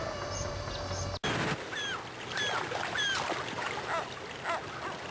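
Small birds chirping over a steady hum. After a sudden cut about one and a half seconds in, a shallow river rushes while gulls call over and over.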